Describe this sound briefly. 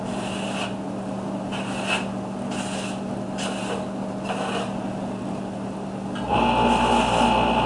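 Airbrush spraying paint through a stencil onto a tumbler in short hissing bursts, one after another, over a low steady hum.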